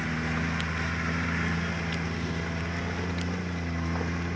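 Toyota Land Cruiser 70-series engine running steadily at a low, even pitch as the truck crawls through deep mud, with a few faint ticks now and then.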